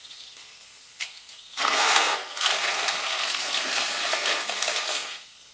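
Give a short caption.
Snow shovel blade scraping across paving stones as snow is pushed off the pavement.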